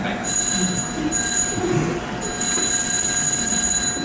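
Telephone ringing, in three bursts of high ringing, the last the longest, over a faint steady hum.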